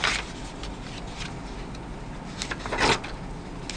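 Paper pages of a spiral-bound nautical almanac being turned by hand: a few short rustling swishes of paper, the loudest about three seconds in.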